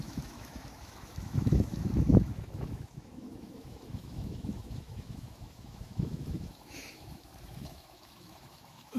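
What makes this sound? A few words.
fountain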